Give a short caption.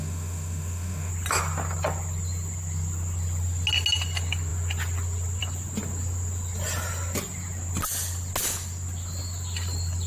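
Hammer tapping the top of a long steel rod set in a bore of a Komatsu PC200-7 excavator's hydraulic control valve block.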